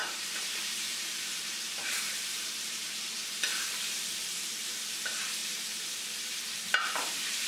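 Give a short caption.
Pomfret sizzling steadily in oil on a flat tawa over a low flame. A spatula scrapes and taps against the pan a dozen or so times as the fish is pressed and moved.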